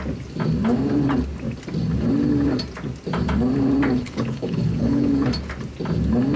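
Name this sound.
washing machine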